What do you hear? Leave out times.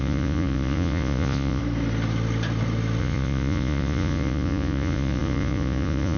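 John Deere 1025R compact tractor's three-cylinder diesel engine running steadily while the front-loader grapple lifts a load, with a few faint clicks.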